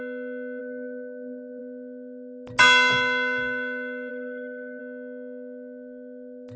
Le Bourg, Tourouvre au Perche, France - Bivilliers - Église St-Pierre
Bivilliers (Orne)
Église St-Pierre
Le Glas